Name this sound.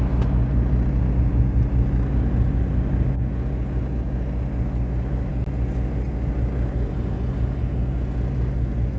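boat engine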